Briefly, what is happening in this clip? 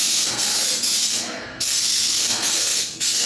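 Paint spray gun on a hose spraying eggshell wall paint in short, sharp bursts of hiss, about eight of them.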